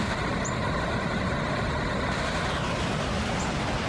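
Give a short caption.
Steady rushing outdoor noise.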